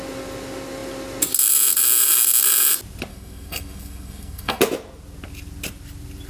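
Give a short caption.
MIG welding with a Lincoln Electric wire-feed welder.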